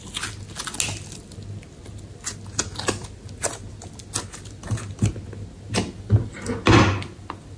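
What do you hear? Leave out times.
Hands squishing glossy slime and peeling soft clay out of plastic moulds: a run of sticky clicks, pops and tearing noises.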